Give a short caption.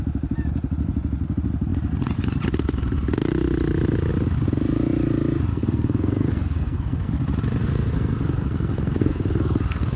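Dirt bike engine running under way, its note shifting up and down with the throttle, with a few brief knocks and rattles over rough ground.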